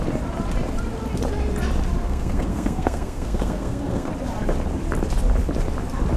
Dorpstraat, Zoetermeer
Shopping street, bicycles
Zoetermeer, The Netherlands